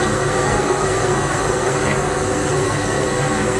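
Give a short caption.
Kitchen tap running steadily into the top reservoir of a water filter pitcher, filling it.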